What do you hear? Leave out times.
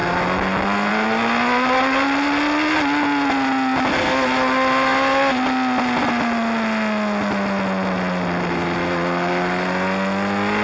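Sport motorcycle engine pulling through a series of bends, its revs rising and falling several times as the rider accelerates out of corners and rolls off into the next, with a few quicker jumps in pitch. Wind rush runs steadily underneath.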